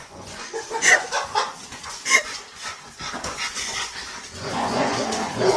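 A chocolate Labrador and a pit bull puppy at play: two short high yips about a second and two seconds in, then a sustained play-growl from about four and a half seconds in.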